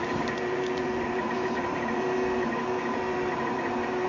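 MAKEiT 3D printer running an ABS print: a steady mechanical whir with a constant whine from its cooling fans and stepper motors.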